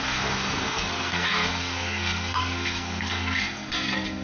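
Cooked toor dal poured from a pressure cooker into a kadai of onions and tomatoes frying in hot oil, sizzling steadily as it hits the pan. A few sharp metal clinks sound near the end.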